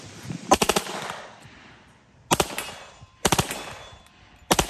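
Reising Model 50 .45 ACP submachine gun firing on full auto in four short bursts of a few shots each, the first, about a second in, the longest.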